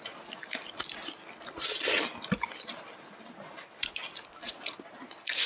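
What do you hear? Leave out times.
Close-up eating sounds of two people eating smoked pork and rice by hand.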